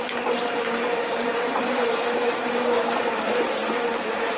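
A steady, slightly wavering buzz, with faint ticks scattered through it.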